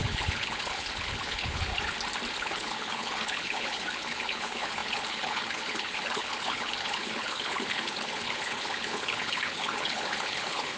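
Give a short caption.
Steady rush of running water, like a stream or water feature.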